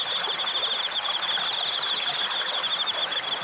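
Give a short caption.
Crickets trilling without a break in a high, fast-pulsing chirr, over the steady splash and rush of water turning a wooden waterwheel.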